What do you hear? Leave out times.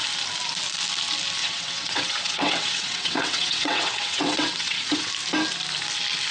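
Split green chillies and whole spices sizzling in hot fat in a pan over a low flame, with a steady hiss.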